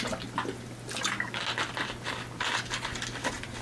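A man drinking from a thin plastic water bottle: gulps of water with the bottle crinkling, heard as a string of faint, irregular small clicks and crackles.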